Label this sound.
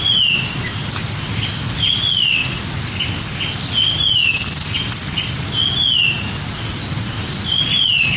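bird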